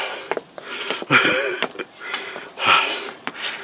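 A person breathing hard, out of breath after cycling up a very steep cobbled hill. There are three deep, gasping breaths close to the microphone, about a second and a half apart.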